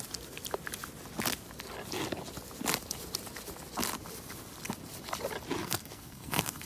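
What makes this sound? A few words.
pony grazing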